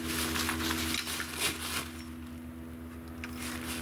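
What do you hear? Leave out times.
Metal tent pole sections clinking and knocking against each other as they are unpacked and handled, in quick irregular clinks.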